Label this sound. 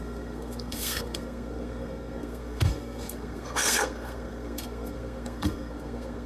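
knocks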